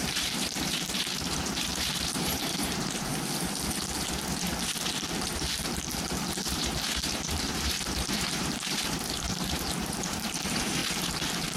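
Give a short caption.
A pet hedgehog eating: faint, irregular crunching clicks.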